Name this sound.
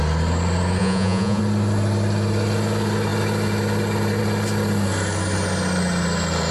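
truck engine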